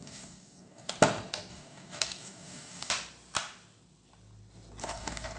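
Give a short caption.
Membrane keypad of an Electrolux MTD30 microwave being peeled by hand off the adhesive on its plastic front panel, which takes a lot of force. The plastic film crackles and snaps irregularly as it comes away.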